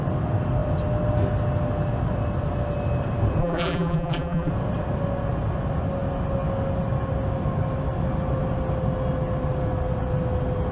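ÖBB class 4124 electric multiple unit running, heard from the driver's cab: a steady rumble with a faint whine that slowly falls in pitch. A brief hiss sounds about three and a half seconds in.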